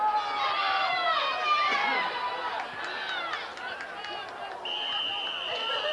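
Spectators yelling and cheering during a football play, several voices at once. Near the end a referee's whistle blows one long steady blast, ending the play.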